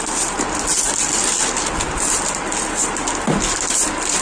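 A person quietly chewing a piece of chocolate, with soft crunchy crackles, and a single sharp knock about three and a half seconds in.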